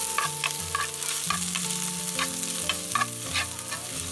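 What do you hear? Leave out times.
Sliced onions and green chillies sizzling as they sauté in hot ghee in a nonstick pot. A plastic spatula stirs them, giving scattered clicks and scrapes against the pan.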